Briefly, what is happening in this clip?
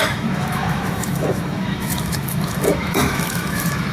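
Metal spoon mixing minced meat and chopped scallions in a glass bowl: soft squishing with a few sharp clinks of the spoon against the glass.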